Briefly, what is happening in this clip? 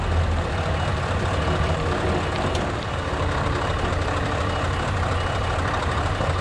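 Scania S650's 16.4-litre V8 diesel running at low revs as the truck manoeuvres slowly, a steady low hum.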